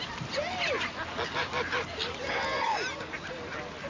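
A mixed flock of geese honking, many short overlapping calls throughout.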